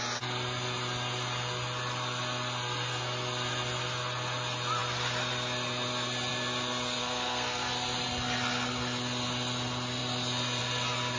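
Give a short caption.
Stihl BR 430 backpack leaf blower's two-stroke engine running steadily, its air blown up through a long PVC pipe extension to clear leaves out of a roof gutter.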